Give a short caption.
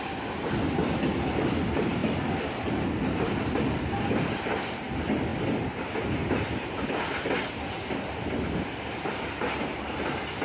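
Freight train hauled by an ET22 electric locomotive running through.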